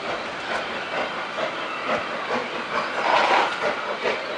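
Steam locomotive working, its exhaust beats coming in rough, rhythmic surges over a steady hiss of steam.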